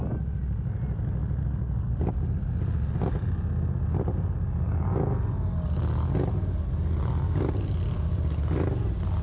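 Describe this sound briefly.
Off-road ATV engine running steadily under load in deep mud.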